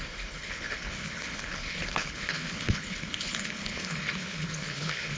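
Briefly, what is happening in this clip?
Light rain in a conifer forest: a steady soft hiss of rain and droplets falling from the trees.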